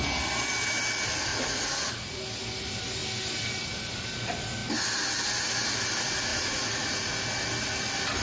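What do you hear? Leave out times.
OKK HM6300S horizontal machining center's pallet changer cycling over a steady machine hum: a few sharp clunks as the pallet moves and seats, and two long stretches of hiss.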